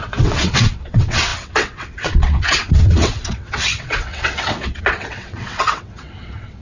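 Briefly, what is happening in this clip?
Small cardboard box of peppermint oil and its bottle being handled and opened: a quick run of rustles, taps and clicks.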